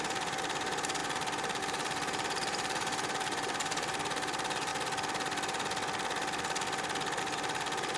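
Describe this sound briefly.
Super 8 film projector running steadily: an even mechanical running noise with a constant whine.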